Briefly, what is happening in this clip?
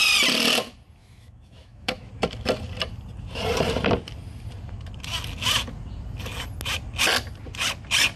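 Cordless drill driving screws into pine boards.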